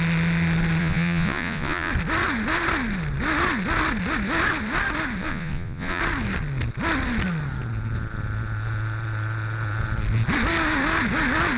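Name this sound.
RC nitro engine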